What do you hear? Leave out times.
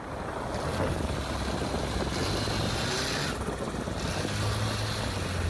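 Turbocharged engine of a Honda AquaTrax R-12X jet ski running and being revved, its pitch climbing several times and dropping back.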